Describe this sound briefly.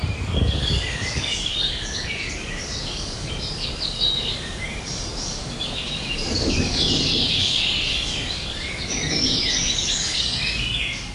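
Birds chirping over outdoor background noise.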